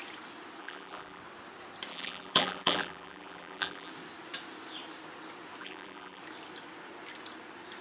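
A pot of water at the boil, bubbling steadily, with two sharp knocks against the pot about two and a half seconds in and a few light ticks after.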